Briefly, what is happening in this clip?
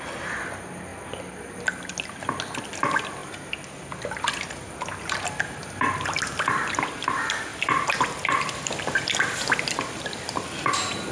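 A spoon stirring and scooping a thin slurry of palm flour and water in a cloth-lined pot.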